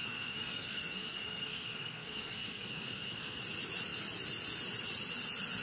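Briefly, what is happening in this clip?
F-15C Eagle fighter jets' twin Pratt & Whitney F100 turbofan engines running at low power while taxiing: a steady high-pitched turbine whine over a continuous rushing roar.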